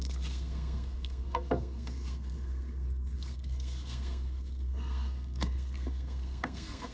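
Hands screwing a spin-on oil filter onto an RV generator's oil filter mount: rubbing and handling noise with a few sharp clicks, over a low steady hum that drops away about six and a half seconds in.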